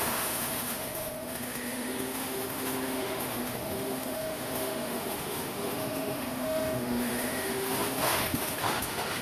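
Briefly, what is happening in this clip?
Shark Navigator upright vacuum running with its brush roll pushed over carpet strewn with fine, crunchy dirt: a steady motor hum and airflow hiss. It surges into louder crunchy rattles a few times as grit is sucked up.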